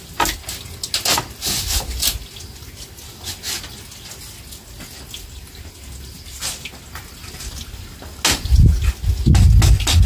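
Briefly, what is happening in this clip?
Bamboo poles and split-bamboo slats knocking and clattering as they are handled and fitted into a coop wall: scattered light taps and clicks with a couple of brief scraping rustles early on.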